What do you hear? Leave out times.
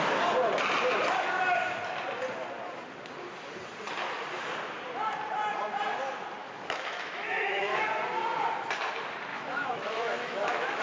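Ice hockey game sound in an indoor rink: players' and spectators' voices calling out, with sharp clacks and bangs of sticks, puck and bodies against the boards and glass.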